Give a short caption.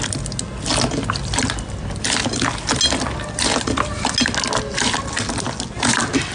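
Large mass of sticky slime being kneaded and squeezed by hand: a quiet, irregular run of crackling pops and squelches as air pockets in the slime burst.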